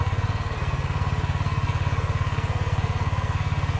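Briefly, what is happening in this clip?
Micro excavator's small engine running steadily.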